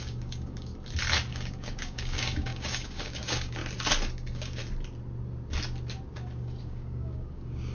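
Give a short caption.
Foil trading-card packs being torn open and crinkled by hand, with scattered sharp rustles and clicks of cardboard and cards being handled.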